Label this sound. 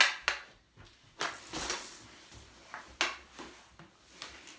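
hockey ball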